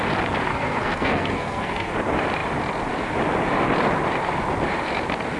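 Wind rushing steadily over the microphone of a camera riding on a moving bicycle.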